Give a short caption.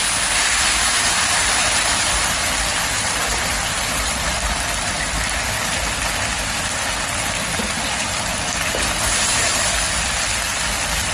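Minced garlic and spring onion sizzling in hot oil in a wok.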